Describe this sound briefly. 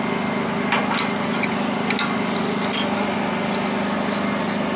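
Scattered light metallic clinks and taps of bolts and hardware being handled while an air spring is bolted by hand to its steel upper mount.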